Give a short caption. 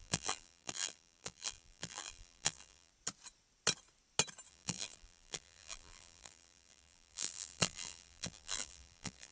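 Flat metal digging blade chopping into stony forest soil around a shrub's root ball.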